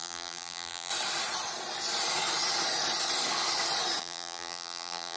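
Oxy-fuel gas torch hissing steadily as its flame heats a steel bracket.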